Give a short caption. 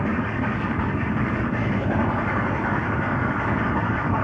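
Steam locomotive hauling a train, a steady dense running noise without a clear beat.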